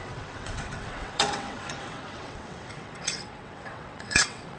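Metal weight-stack plates of a gym cable machine clinking three times as the stack is handled and the selector pin moved; the last clink is the loudest, over a steady low gym background.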